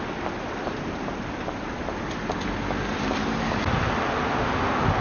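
Street traffic on a wet, slushy road: a steady hiss of tyres on the wet surface, slowly growing louder in the second half as a vehicle approaches.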